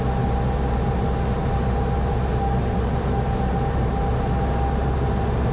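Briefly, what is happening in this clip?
Steady drone of a Grumman AA-5 light aircraft's piston engine and propeller while slowing on final approach.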